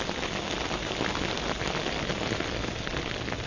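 Small hailstones and rain falling on concrete pavement: a steady hiss with many scattered sharp ticks from individual stones striking the ground.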